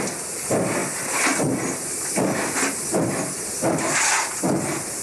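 Two-cylinder class 15F 4-8-2 steam locomotive working at low speed: exhaust beats at about one and a third a second, with steam hissing between them.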